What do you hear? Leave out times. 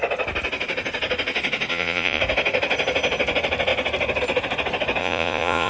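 Large-scale garden-railway model train, a red tender engine pulling coaches, running along the track.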